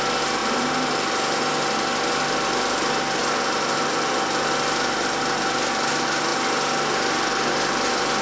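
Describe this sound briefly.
Film projector running steadily: a constant motor whir with an even hum and a regular low pulsing from the mechanism.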